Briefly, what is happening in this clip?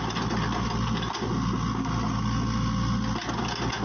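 Heavy engine running steadily at idle, a low, even rumble with a few brief dips. The toys on screen make no such sound, so it is an engine sound laid over the toy play.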